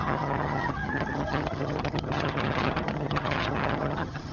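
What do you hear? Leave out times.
Heavy wind rushing over the microphone on a moving roller coaster, a loud, steady rumble.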